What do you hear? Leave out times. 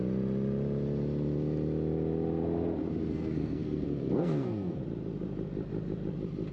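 Suzuki GSX-S1000's inline-four engine and exhaust on the move. The revs fall.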